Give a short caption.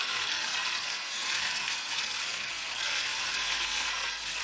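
Small battery-driven electric motor whirring steadily through a train of 3D-printed plastic gears as the walking robot's crank legs turn. The whirr pulses faintly and regularly with the robot's stepping.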